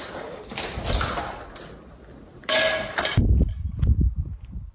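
Rustling and scraping noises, then a sudden loud clattering crash with a brief ring about two and a half seconds in, followed by low rumbling on the microphone.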